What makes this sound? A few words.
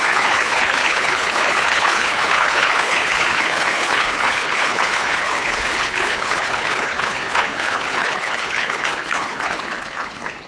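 applause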